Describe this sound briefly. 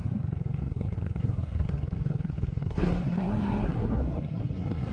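Yamaha Majesty S scooter's 155 cc single-cylinder engine running under way, heard over road and wind noise.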